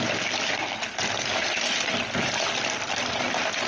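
Ice cubes clinking and rattling against the sides of a plastic blender jar as a milky drink is stirred by hand, with a sharper knock about a second in.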